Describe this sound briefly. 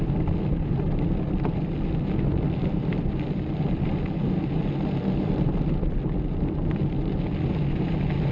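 Steady low rumble of wind buffeting the microphone of a camera carried on a mountain bike while it is ridden.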